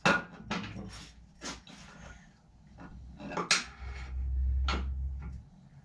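Several sharp clinks and knocks of small hard objects being handled, irregularly spaced, with a low hum for a second or two past the middle.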